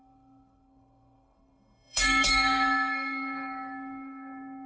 Sound effects > Objects / House appliances
BELLLrg-Blue Snowball Microphone, CU Fight, Rings, Various Nicholas Judy TDC
Various fight bell rings.
fight, Blue-Snowball, ring, bell, Blue-brand